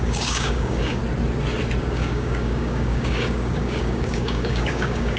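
Crunchy Flamin' Hot Limón Cheetos being chewed: one sharp crunch about half a second in, then softer, irregular crunches as the chewing goes on.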